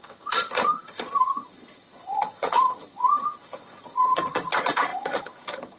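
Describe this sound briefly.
Clicks and knocks of the Commodore A501 RAM expansion board being handled and pushed into the Amiga 500's trapdoor slot.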